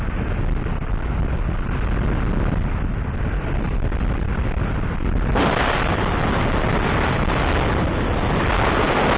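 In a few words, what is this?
wind noise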